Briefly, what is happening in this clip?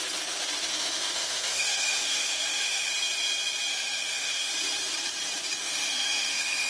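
Short scratchy strokes of a carpenter's pencil tracing around a round template on wood.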